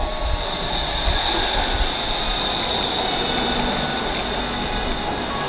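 Bangkok BTS Skytrain electric train pulling into an elevated station and running alongside the platform, with a steady high-pitched whine that fades near the end.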